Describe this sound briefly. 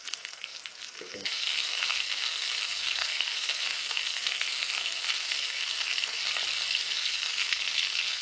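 Four sausages frying in oil in a frying pan: a dense, steady sizzle with fine crackling.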